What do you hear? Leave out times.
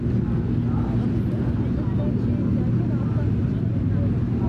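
Steady low drone of a boat's engine heard on board, with background voices chattering.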